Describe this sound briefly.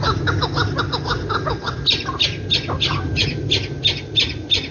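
Chukar partridges calling.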